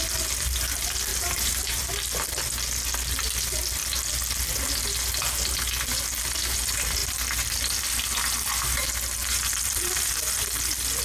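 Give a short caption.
Ribeye steak searing in hot oil in a cast iron skillet: a steady sizzle with small pops and crackles throughout, over a low steady hum. The steak is still cooking on its first side, not yet released from the pan.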